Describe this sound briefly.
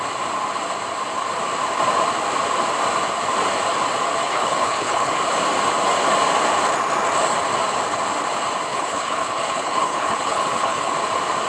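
Steady road noise of a car being driven.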